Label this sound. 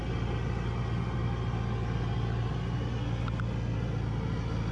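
truck engine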